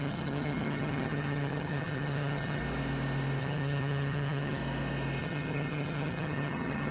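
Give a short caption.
Exmark stand-on mower's engine running steadily while cutting grass, a constant low drone with no change in speed.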